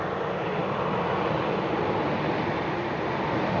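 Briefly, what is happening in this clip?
Avro Vulcan bomber taking off, its four Rolls-Royce Olympus turbojets at full power.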